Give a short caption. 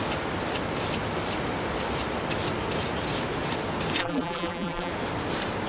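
Paper taped over a raised sign on a stone wall, being rubbed by hand to take a rubbing of the emblem and lettering.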